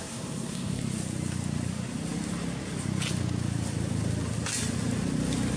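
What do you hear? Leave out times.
A motor vehicle's engine passing by.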